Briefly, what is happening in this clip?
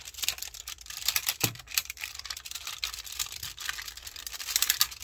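Hard plastic parts of a Tobot transforming toy car clicking, snapping and rattling as they are folded by hand from car into robot: a busy, irregular run of small clicks and knocks.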